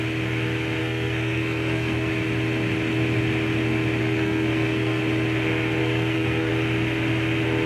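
Steady electrical mains hum, several held tones at once over a faint hiss, unchanging throughout.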